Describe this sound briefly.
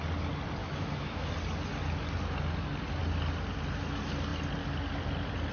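Engine running with a low, steady drone over a hiss of wind or water.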